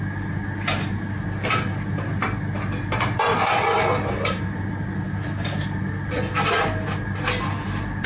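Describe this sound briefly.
Dishes and cutlery clinking: about twenty irregular clinks and knocks as food is served from an air fryer basket onto ceramic plates, over a steady hum.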